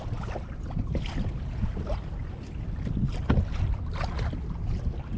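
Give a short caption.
Wind buffeting the microphone in a steady low rumble, with small waves slapping and splashing irregularly against a kayak's hull.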